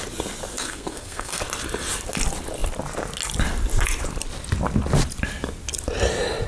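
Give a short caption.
Close-up eating sounds of a person biting into and chewing chicken by hand: wet mouth sounds and irregular sharp clicks.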